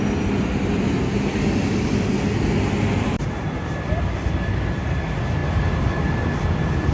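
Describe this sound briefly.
Busy city-street ambience with a tram running nearby.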